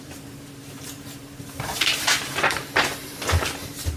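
A sheet of paper being pulled free of painter's tape and lifted off a board: a run of short rustles and crackles starting about halfway in, over a faint steady hum.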